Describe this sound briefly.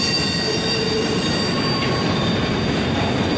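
Norfolk Southern freight train of double-stack container cars rolling past. A steady loud rumble of wheels on rail runs throughout.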